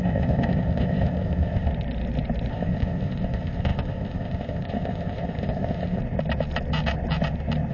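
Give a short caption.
Apollo Jet Star microlight trike's engine and pusher propeller running steadily at low taxiing power.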